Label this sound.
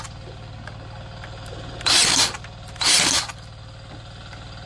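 hand tool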